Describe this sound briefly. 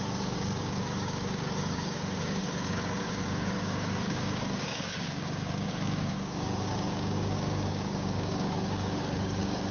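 Lawn mower engine running steadily with an even pulsing beat, its loudness holding level throughout.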